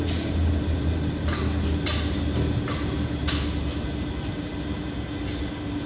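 Overhead crane with a magnet lifting beam at work over a steel rebar load: a steady low machine hum that weakens about two and a half seconds in, with about six sharp metallic clinks spread through.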